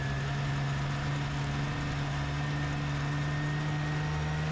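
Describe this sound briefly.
Two-stroke engine of a 1979 Scorpion TKX 440 Whip snowmobile running under way.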